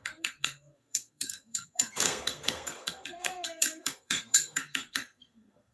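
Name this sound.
spoon and bowl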